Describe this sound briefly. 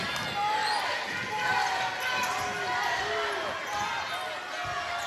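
Basketball game in a gym: many crowd voices talking and shouting over each other, with a basketball bouncing on the court floor underneath, in a large echoing hall.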